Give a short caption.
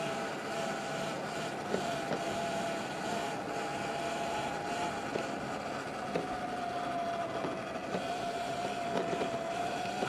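Electric bike riding on a dirt road: a steady motor whine that drifts slightly in pitch, over wind and tyre noise, with scattered clicks and knocks from the rough ground.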